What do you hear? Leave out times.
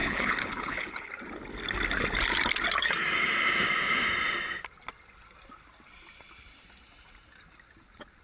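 A scuba diver's regulator breathing underwater.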